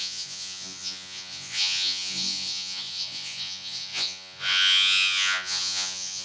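Bay leaves and whole spices sizzling and spattering in hot oil in a kadhai, a steady hiss that drops out briefly in places. About four and a half seconds in, a short high-pitched voice rises and falls over it.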